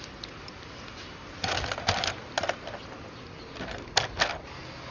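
Slippery catfish being handled in a woven bamboo basket: short bursts of clattering and scraping, one cluster about one and a half seconds in and another about four seconds in.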